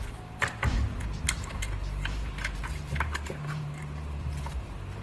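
Hands handling a polymer airsoft rifle: scattered plastic clicks and taps as battery wires are pushed into the stock, over a low steady hum.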